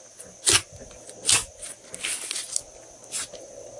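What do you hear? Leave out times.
Glossy slime worked by hand, stretched, folded and pressed flat: a string of short sticky crackles and pops as air pockets break.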